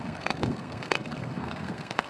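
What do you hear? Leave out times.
Light rain pattering, an even hiss full of small drop clicks, with faint voices from the field.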